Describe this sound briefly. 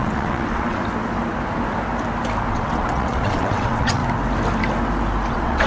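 Water splashing and sloshing as a swimmer moves through a pool.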